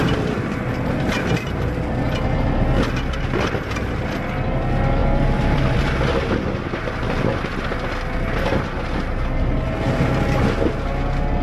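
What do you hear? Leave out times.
Cat 299D3 compact track loader running hard with its Fecon BlackHawk forestry mulcher head spinning, heard from the cab: a steady diesel and hydraulic drone with a whine over it, and scattered cracks and snaps of brush and wood being hit.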